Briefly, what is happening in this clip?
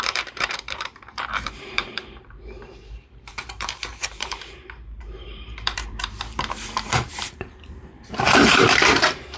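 Hands handling a small black plastic solar display turntable: scattered clicks, knocks and rattles of plastic parts.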